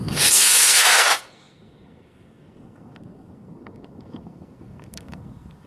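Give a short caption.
Aerotech F67-6 model rocket motor firing at liftoff.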